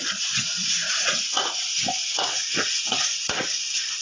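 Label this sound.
frying food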